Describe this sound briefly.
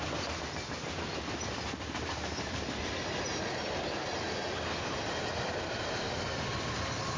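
Long freight train's covered hopper cars rolling past steadily, wheels clicking over the rail joints.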